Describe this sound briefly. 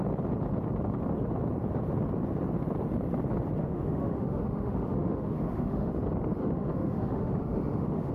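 A car on the move: a steady low rumble of wind and road noise, with wind buffeting the microphone.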